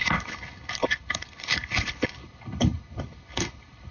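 Light plastic rustling, crinkling and small clicks of a football trading card in a plastic sleeve and rigid holder being handled and set onto a display stand, with the sharpest click about a third of a second in.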